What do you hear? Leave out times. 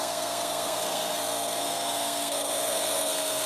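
Homemade propane micro jet engine (a turbocharged blow-torch driven by a high-velocity air jet) running: a loud steady rushing jet noise with several whistling tones.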